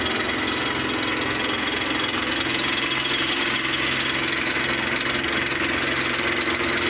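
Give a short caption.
Motorboat's engine running steadily as the boat moves along, a constant mechanical drone with a steady pitched hum.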